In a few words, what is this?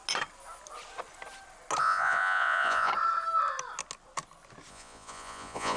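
rooster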